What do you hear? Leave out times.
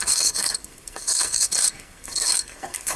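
A carbon-steel nail set through a small wooden block, dragged along the mortar joints of a concrete-block column to rake them to an even depth.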